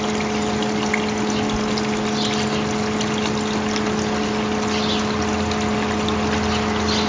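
A steady, even hum with a continuous rushing sound like running water underneath it.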